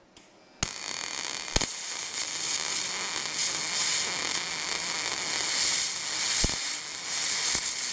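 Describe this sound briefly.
MIG welding arc on aluminum, 0.035 in 4043 wire in straight DC with no pulse.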